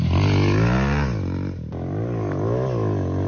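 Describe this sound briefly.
Motorcycle engine revving hard, its pitch rising and falling again and again as the throttle opens and closes.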